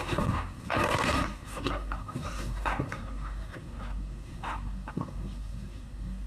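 Two cats wrestling inside a cardboard box: paws and bodies scuffling and scraping against the cardboard in scattered knocks and scratches, with one loud rush of noise lasting about half a second, about a second in.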